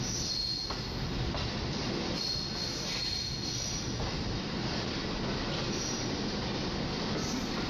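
Passenger train coaches running through a station, heard from an open coach door: a steady rumble and rush of wheels on rail, with brief high wheel squeals now and then.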